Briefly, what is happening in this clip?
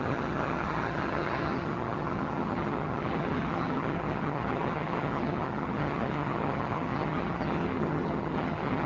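Outdoor town street ambience: a steady wash of traffic noise with wind on the microphone.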